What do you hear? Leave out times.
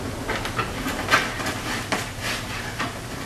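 Light, irregular clicks and ticks of small screws being threaded in by hand and the front splitter shifting against the car's underside.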